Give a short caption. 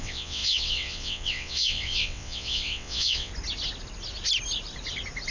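Small songbirds chirping.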